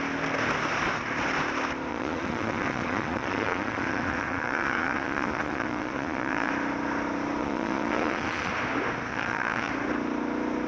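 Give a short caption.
Suzuki DR650's single-cylinder engine running as the motorcycle rides a gravel road.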